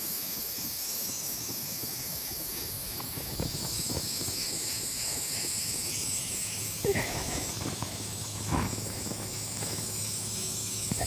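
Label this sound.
spray can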